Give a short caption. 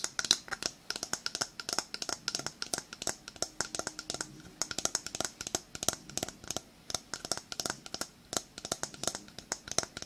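Fast fingernail tapping and scratching on a hard, round shell held close to the microphone.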